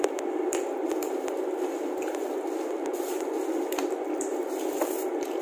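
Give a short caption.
Hand-eating of cooked crab: the shell and legs are pulled and cracked apart, giving scattered sharp clicks and crackles, along with wet squishing and chewing. A steady background hiss runs underneath.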